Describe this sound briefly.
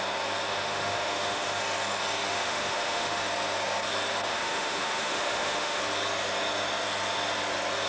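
Motor-driven polishing lathe running steadily while a wet copper-and-enamel vase is ground on its spinning spindle: an even motor hum under a constant grinding hiss.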